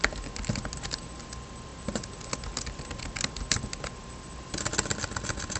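Typing on a computer keyboard: scattered single keystrokes, then a quicker run of keys near the end.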